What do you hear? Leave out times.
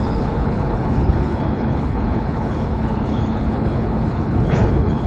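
A standing electric locomotive with its pantograph raised, giving a steady loud drone with a constant hum.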